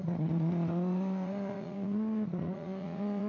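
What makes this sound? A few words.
rally car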